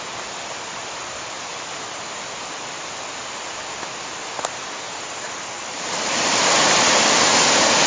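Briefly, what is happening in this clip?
Waterfall rushing and splashing over mossy boulders, a steady roar of falling water.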